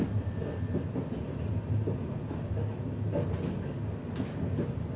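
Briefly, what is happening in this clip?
Breda VLC tram heard from inside the passenger car while running along the track: a steady low rumble from the wheels and running gear, with scattered clicks and knocks.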